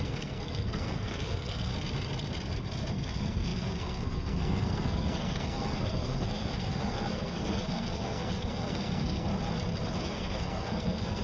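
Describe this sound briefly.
Small solar and pedal-powered boat underway on choppy water: a steady rush of water and wind, with a faint steady hum under it.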